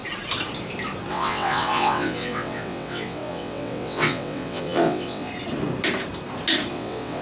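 Water sloshing and splashing in a plastic storage box as a handheld OTDR is moved about under water and lifted out. Sharp drips and splashes fall from about four seconds in.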